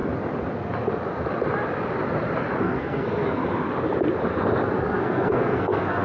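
Heavy hail and rain falling in a steady hiss, with a handful of sharp knocks of hailstones striking close by, the loudest about five and a half seconds in.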